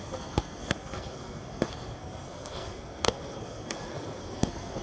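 Mountain bike rolling over a rough trail: a steady rush of tyre and wind noise, broken by sharp, irregular knocks and clacks as the bike jolts, about eight in all.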